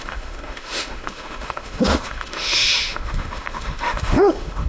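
A dog giving two short barks, one about two seconds in and a louder one near the end, with a brief hiss between them.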